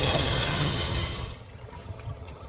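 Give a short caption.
Steady rush of wind and water over a low boat-engine hum.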